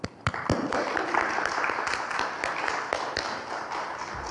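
Audience applauding, with sharp, loud hand claps close to the microphone from one person at the lectern. The applause thins out towards the end.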